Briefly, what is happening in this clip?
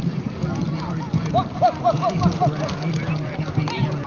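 Ponies galloping on a sand arena, their hoofbeats mixed with voices calling in the background.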